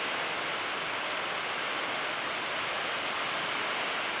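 Heavy rain falling on a metal-clad garage roof, a loud, steady, even hiss.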